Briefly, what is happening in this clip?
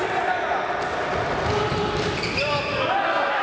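A handball bouncing on a sports hall floor during play, with short knocks scattered throughout, over players' shouts and calls that echo in the hall.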